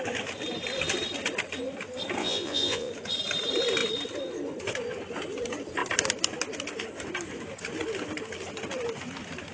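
A flock of domestic pigeons cooing, many overlapping coos throughout, with scattered short clicks.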